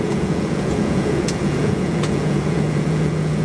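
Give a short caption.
Boeing 737 jet engines heard from inside the cabin while taxiing.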